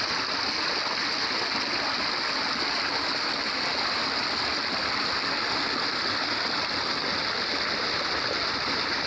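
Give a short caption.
Water flowing steadily through rice-paddy irrigation channels, a continuous trickling rush.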